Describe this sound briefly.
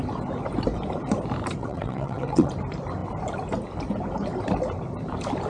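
Water lapping and trickling against a fishing kayak's hull as it moves, with scattered light knocks and clicks.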